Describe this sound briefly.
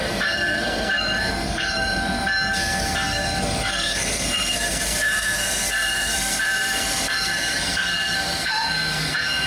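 A locomotive bell rings steadily as Norfolk Southern SD70ACE 1126 and the diesel units behind it roll slowly past, their engines rumbling.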